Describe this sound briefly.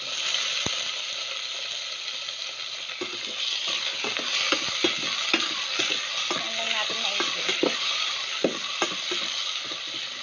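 Sliced tomatoes, onion and garlic sizzling in hot oil in a metal pot.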